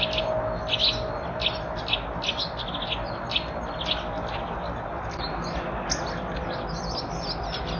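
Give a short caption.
Small songbirds chirping and calling, a constant scatter of short, sharp high notes.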